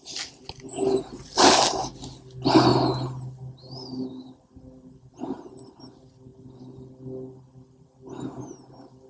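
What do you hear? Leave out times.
A woman breathing out audibly while holding a seated forward-fold stretch, catching her breath after weighted Russian twists.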